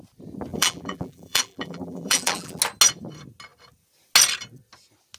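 Hammer blows on seized parts of an SMD-62 tractor-combine diesel engine during teardown, struck to knock them loose. About seven sharp metallic strikes come at uneven intervals, with lower clattering of parts between them.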